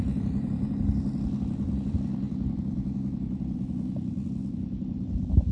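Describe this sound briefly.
Saito FG-90R3 three-cylinder radial four-stroke petrol engine of an RC Corsair model idling steadily at low throttle, slowly growing fainter.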